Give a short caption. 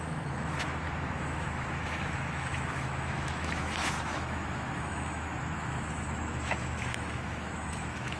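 Footsteps and scattered clicks from a handheld phone as someone walks alongside a boat hull, over a steady low background hum.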